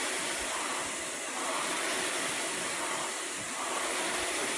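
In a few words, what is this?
rowing machine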